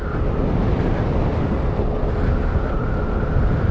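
Engine running at a steady pitch under a heavy rumble of wind on the microphone.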